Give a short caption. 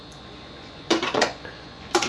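Plastic milk jug and plastic tub being handled and set in place, with wire being worked by hand: irregular clicks and knocks of plastic.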